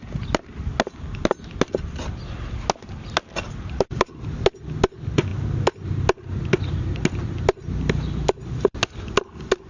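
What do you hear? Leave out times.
Meat cleaver chopping into a large fish on a wooden cutting board.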